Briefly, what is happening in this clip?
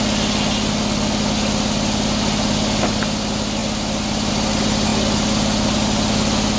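Engine-driven circular sawmill running steadily.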